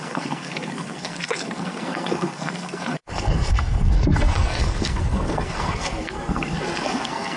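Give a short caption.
Kayak paddle strokes on calm lake water: the blades dipping, splashing and dripping in irregular strokes.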